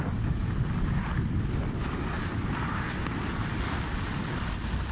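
Wind buffeting a smartphone's microphone during a ski run downhill, a steady low rumble, with the hiss of skis sliding over snow rising through the middle.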